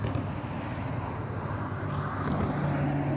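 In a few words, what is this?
motor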